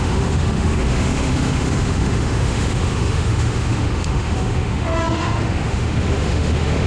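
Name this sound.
train horn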